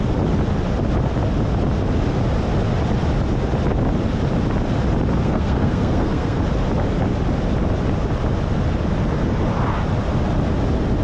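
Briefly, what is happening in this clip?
Steady road and wind noise from a moving car, a constant low rumble with wind buffeting the microphone.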